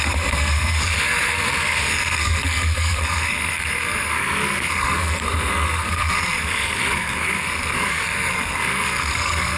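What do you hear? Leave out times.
Outboard engine of a stock-class racing hydroplane running at speed, heard from a camera mounted on the boat, mixed with wind and water rushing past.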